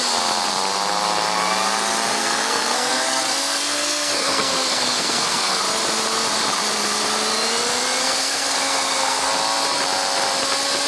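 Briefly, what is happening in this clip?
Kawasaki ZZR1400's inline-four engine at track speed, heard from the rider's position, its pitch climbing as it accelerates and falling on braking and downshifts, over a steady hiss of wind.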